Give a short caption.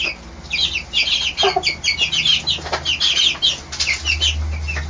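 Four-week-old cuckoo Marans chicks peeping.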